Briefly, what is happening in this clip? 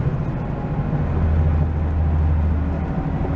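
Scania N94UD double-decker bus under way, heard on board: the engine drones loud and steady over road noise, its pitch stepping up and down several times as the bus speeds up and slows.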